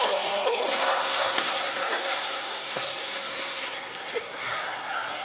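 Water running from a bathroom sink tap into the basin. It stops about three and a half seconds in as the tap is turned off, and a short knock follows.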